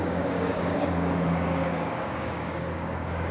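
Street traffic: a motor vehicle's engine hums steadily and low over road noise. It is loudest a second or two in and fades out near the end.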